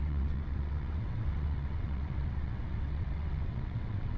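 Road and engine noise inside a moving car's cabin: a steady low rumble with an even hiss above it.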